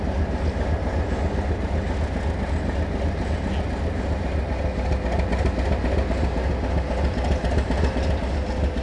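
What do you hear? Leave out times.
Hampshire DEMU diesel-electric unit's English Electric four-cylinder diesel engine thumping steadily under power as the train pulls away, with a few wheel clicks over the rail joints.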